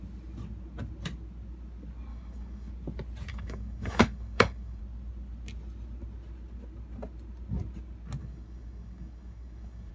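Metal latches of a tweed hard-shell guitar case being opened: a few small clicks, then two sharp snaps about four seconds in, followed by lighter clicks and knocks as the case comes open.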